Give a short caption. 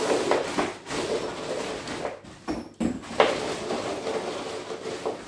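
A plastic bag rustling and pieces of ceramic filter media clattering as they are tipped out of it into a bakki shower tray.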